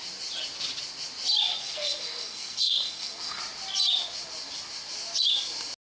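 A bird calling over and over: five short, sharp chirps falling in pitch, about one every second and a quarter, over faint outdoor background. The sound cuts off abruptly about six seconds in.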